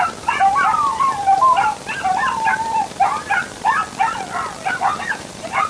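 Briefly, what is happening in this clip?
Chihuahua whining in a long, unbroken run of short, wavering high-pitched whimpers and squeaks.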